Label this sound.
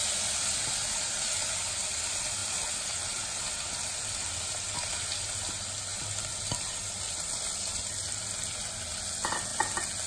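frying food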